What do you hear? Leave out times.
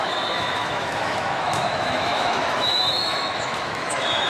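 Busy volleyball hall: many voices calling and chattering.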